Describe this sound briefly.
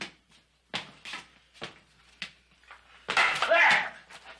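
Short knocks and clatters of a plate and food being handled.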